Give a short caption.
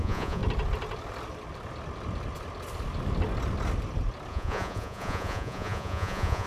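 Engines of heavy off-road trial trucks running under load as they crawl up and across steep slopes, a deep rumble that swells and eases.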